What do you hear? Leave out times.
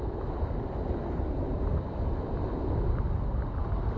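Steady wind rumble on the microphone, with a few faint ticks.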